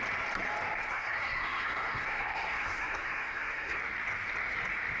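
Arena crowd applauding after a table tennis point, the applause slowly dying down, with two sharp clicks near the start.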